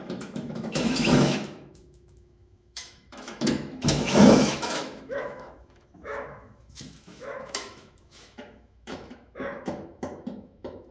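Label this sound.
cordless drill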